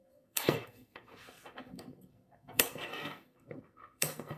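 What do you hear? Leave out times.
Handling noises as a small circuit board is fitted back onto a plastic mini fridge housing: about eight sharp clicks and knocks at uneven intervals, with brief rustles between them.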